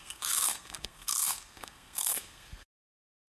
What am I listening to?
chip bite 1
biting a chip
crunching, chew